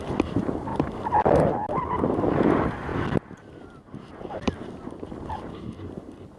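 Burton T7 snowboard riding through deep powder: a rushing hiss of snow under the board, mixed with wind on the microphone and a few sharp clicks. It is loudest for about four seconds, then drops off suddenly to a softer hiss.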